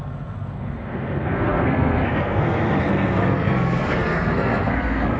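Piston engines of low-flying WWII warbirds, a four-engined B-17 bomber and a fighter, droning overhead. The drone grows louder about a second in, then holds steady.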